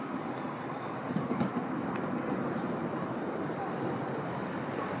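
Steady city traffic noise: a constant hum of road traffic across a large open square, with a brief low thump about a second in.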